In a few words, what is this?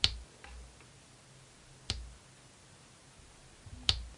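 diamond painting pen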